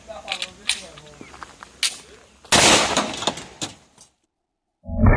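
A few sharp clicks as a Taurus G2C 9mm pistol is loaded, then a single loud pistol shot about two and a half seconds in that trails off over about a second. Near the end, after a short silence, a low drawn-out rumble with a steady whine follows, from slowed-down slow-motion footage.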